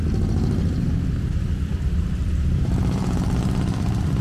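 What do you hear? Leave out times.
Congested road traffic of cars and motorbikes on a wet road: engines running low and steady in the jam.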